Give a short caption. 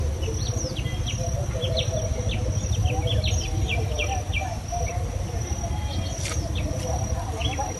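Insects, crickets or cicadas, droning steadily on one high note, with scattered short bird chirps and a low rumble underneath.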